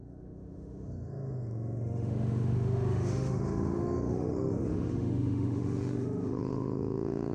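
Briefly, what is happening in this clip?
Motorcycle engine running and accelerating under way.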